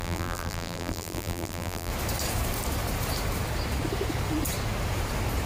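A pigeon cooing softly a couple of times over a steady low outdoor rumble, with a short higher bird call near the start.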